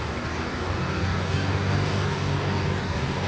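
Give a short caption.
Four-wheel-drive vehicle's engine growing steadily louder as it approaches, its pitch rising and falling as the revs change.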